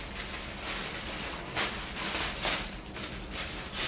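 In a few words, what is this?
cloth rustling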